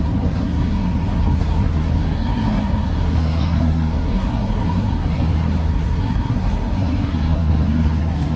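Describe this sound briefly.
Small outboard motor of a canal tour boat running steadily at low cruising speed: a low, even hum with a faint steady whine above it.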